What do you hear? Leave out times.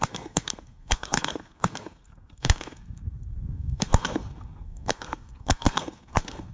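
Revolver shots on a firing range, about twenty sharp cracks at irregular intervals, some in quick pairs, more than one revolver's load, so several shooters on the line are firing at once.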